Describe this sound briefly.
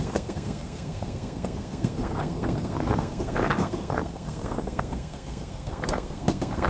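Narrow-gauge steam locomotive running, heard from on board.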